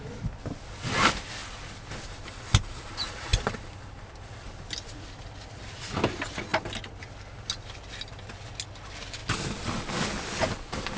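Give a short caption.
Sleeping bag being pulled out of its nylon stuff sack and spread out by hand: irregular rustling of fabric with scattered clicks and knocks.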